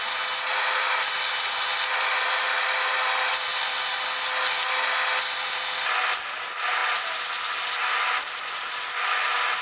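Angle grinder working steel: a steady abrasive grinding hiss over the constant whine of the grinder's motor.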